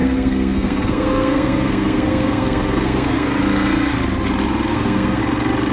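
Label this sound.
motorcycle engine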